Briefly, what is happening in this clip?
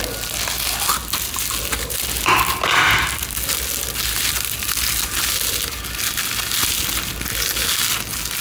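Floam slime, full of tiny foam beads, being squeezed out of its plastic tub and pressed by hand, crackling and crunching in irregular bursts.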